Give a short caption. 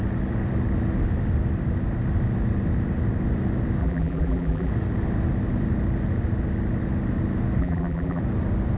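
BMW R1250GS Adventure's 1254 cc boxer-twin engine running at a steady cruising speed, a constant hum mixed with wind and road rumble on the front-mounted action camera's microphone.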